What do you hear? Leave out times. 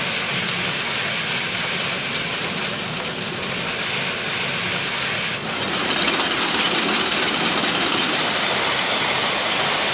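Plasser & Theurer URM 700-2 ballast cleaning machine working on the track, a steady, dense machine noise from its engines and excavating unit.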